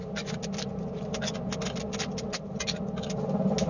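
Candle stubs and tea-light cups being handled in a metal muffin tray: a run of small, irregular clicks and clinks over a steady low hum.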